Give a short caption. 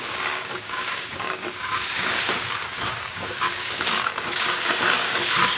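Steady hiss of a hose-fed spray wand misting liquid foliar fertilizer onto cacao leaves.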